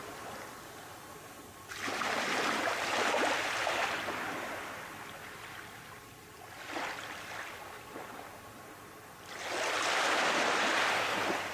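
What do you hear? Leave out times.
Small waves breaking and washing up a sandy beach.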